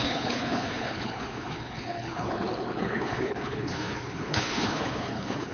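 Badminton rally in a large hall: several sharp racket strikes on the shuttlecock, with the loudest about four and a half seconds in, over indistinct background voices.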